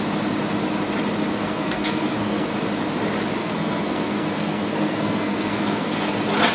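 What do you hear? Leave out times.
Hydraulic demolition excavators running with a steady droning hum while their crusher jaws bite into a building's steel frame and concrete, with metallic clattering and crashes of falling debris.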